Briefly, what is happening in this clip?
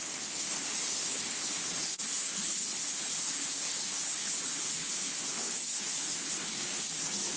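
Gravity-feed automotive spray gun hissing steadily as compressed air atomises clear coat onto the car body.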